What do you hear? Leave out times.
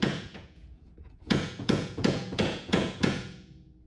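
Hammer blows on the front lower control arm of a 2001 BMW X5, tapping it into place.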